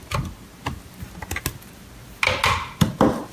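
Light clicks and taps of small plastic toys being handled: a toy car parked and a plastic figure lifted out, with a louder cluster of clicks about two and a half seconds in.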